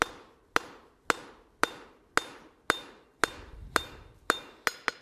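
Hand hammer striking a hot steel tong blank on an anvil, about two blows a second, each with a short metallic ring, then a quick run of lighter taps near the end. The blows are knocking the sharp corners off the tong's handle.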